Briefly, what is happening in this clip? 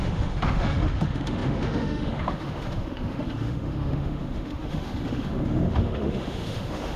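Wind buffeting the microphone on a fishing boat under way at sea, over the boat's engine running steadily and waves splashing against the hull.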